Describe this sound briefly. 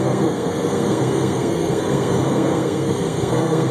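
Automatic car wash heard from inside the car: cloth strips and spinning brushes scrubbing across the windshield, with water spray and a steady machinery hum.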